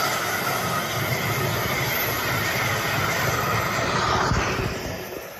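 LEGO passenger train running past on plastic track, a steady mechanical whirr and rattle from its motor and wheels, with a single click about four seconds in. The sound fades as the train moves away.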